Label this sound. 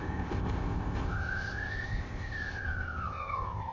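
siren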